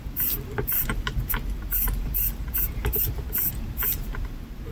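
The crown of an Eterna Avant-Garde automatic watch (Sellita SW200 movement) being hand-wound, a run of soft ratcheting rasps about two or three a second that stops about four seconds in. A single sharp click comes near the end.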